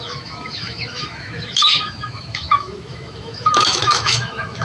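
Young chickens pecking feed from a steel bowl on concrete, their beaks and feet clinking sharply on the metal. There is one loud clink a little under two seconds in, and a rattling cluster around four seconds as a young cockerel steps onto the bowl and tips it.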